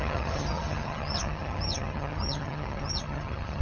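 Newly hatched chicks peeping: short, high, downward-sliding peeps repeating a little under twice a second, starting about a second in.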